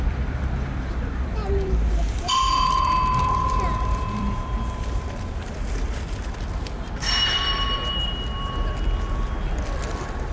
live in the square Łódź, Poland
Binaural recording of site-specific performance in the tunnels below this square, made at the end of the 'Urban Sound Ecology' workshop organized by the Muzeum Sztuki of Lodz Poland. Speakers were placed in the square for the public to listen.